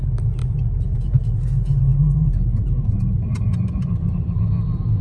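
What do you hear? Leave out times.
Steady low rumble of road and engine noise heard from inside a moving car's cabin, with a few faint clicks scattered through it.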